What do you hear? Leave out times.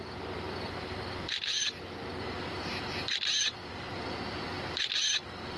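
DJI M300 RTK remote controller sounding its alert.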